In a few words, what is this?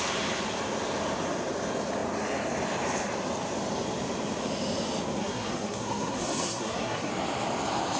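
steam vent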